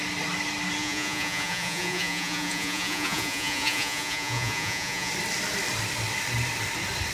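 Wash-pit machinery running with a steady hum and a faint high whine, while sudsy rinse water gushes from a pipe into the rug-washing pit's sump. A few dull thumps come in the second half.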